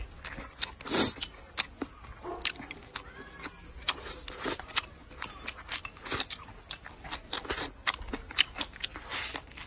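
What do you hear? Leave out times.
A person chewing and crunching a mouthful of rice with sausage, cabbage and peppers. It comes as irregular crackly clicks, with a few longer crunchy stretches.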